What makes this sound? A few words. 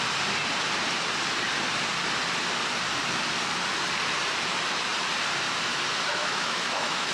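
wind in leaves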